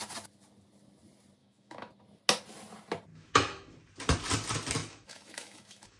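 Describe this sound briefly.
Loose tea granules poured from a packet into a plastic canister.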